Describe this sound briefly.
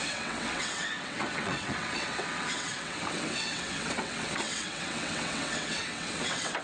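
Large open circular saw in a shingle mill cutting thin shingles from wood blocks.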